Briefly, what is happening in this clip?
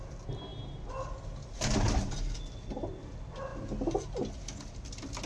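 Domestic pigeons cooing over and over, with a few loud bursts of wing flapping.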